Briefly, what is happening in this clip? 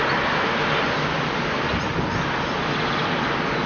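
Steady roar of storm wind over a rough sea.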